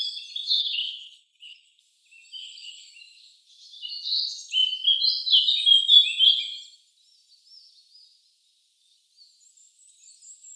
Soundscapes > Nature
A recording of various birds from Macclesfield Forest. Edited using RX11.
birds, field-recording, forest, nature